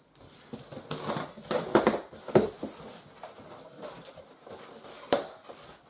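Large cardboard box being opened by hand: flaps scraping and flexing, packaging rustling, with irregular knocks and clicks, loudest about one and a half seconds in and a sharp knock about four and a half seconds in.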